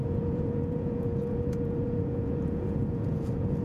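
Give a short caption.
Airbus A319 cabin noise in flight: the engines and rushing air make a constant low roar, with a steady mid-pitched tone and a fainter higher one running through it.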